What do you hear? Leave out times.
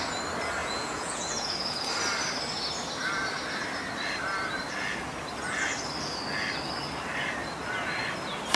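Mallard ducks quacking softly.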